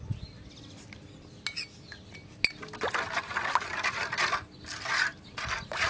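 A metal spoon clinks a few times against a steel bowl while green chilli and coriander paste is scraped out. About two and a half seconds in it starts stirring the spiced tamarind water in a steel bowl, with a run of repeated swishing, splashing strokes.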